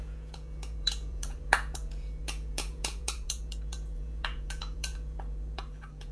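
A run of light, irregular clicks and clinks of glassware against a ceramic bowl as chopped boiled egg is tipped and scraped out of a small glass bowl, over a faint steady hum.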